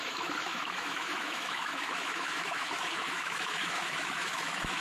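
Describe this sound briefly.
Small rocky stream flowing and trickling steadily over stones.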